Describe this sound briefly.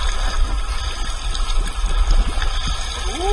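Kayak paddling on a river: paddle blades dipping and splashing in the water over a steady low rumble.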